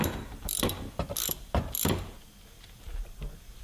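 Ratchet wrench clicking in about five short strokes on a bolt under the car, stopping about two seconds in.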